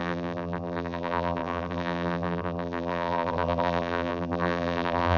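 Fire engine approaching on an emergency run, its siren sounding over the truck's engine noise; it grows louder from about halfway through.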